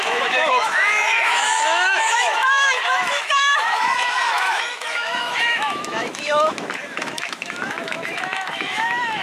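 Many spectators shouting cheers together at a soft tennis match, strongest in the first half. In the second half, sharp hits of rackets on the soft rubber ball come through the voices.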